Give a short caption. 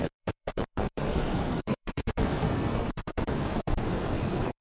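Loud, even rushing of water pouring through sluice gates and flowing fast along a canal. The noise cuts out abruptly to dead silence many times.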